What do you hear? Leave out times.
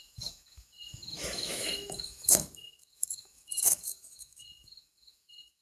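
Insects chirping, probably crickets.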